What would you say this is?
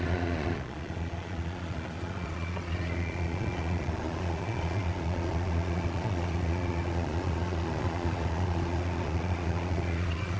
Sound effects > Objects / House appliances
microwave fan
This recording captures 3 different sounds. The first sound is the beep my microwave creates when turning on the integrated fan. The second sound is of a plate scraping on the surface of my stove-top while the fan whirs in the background. The final sound is the noise created when placing the iPhone directly above the ventilation output of the Microwave.
indoor, microwave, whir